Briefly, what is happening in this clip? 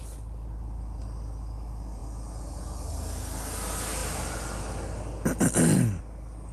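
A car passing close by.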